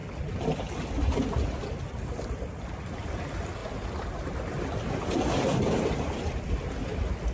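Wind rumbling on the microphone over water washing against rocks. About five and a half seconds in comes a louder burst of splashing: the hooked king mackerel thrashing at the surface beside the rocks.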